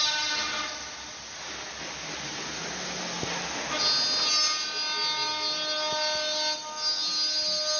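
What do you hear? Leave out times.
Emmegi Comet CNC machining centre's spindle running at high speed as it mills an aluminium profile: a high-pitched whine made of several steady tones.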